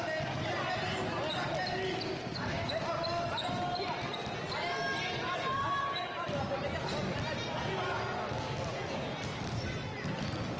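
Basketball bouncing on a sports-hall court during a youth game, under overlapping shouts and chatter from children and spectators.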